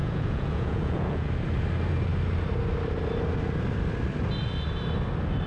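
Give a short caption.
Steady rumble of a motor scooter being ridden through dense city motorbike traffic, heard from the pillion seat.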